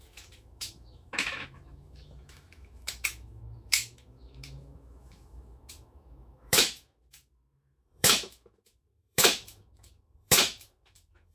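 Air pistol firing six shots about a second apart, each a sharp crack, after a few quieter clicks and knocks of handling.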